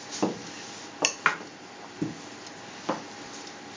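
Kitchen items handled and set down on a table: about five separate short knocks and clicks, spaced irregularly.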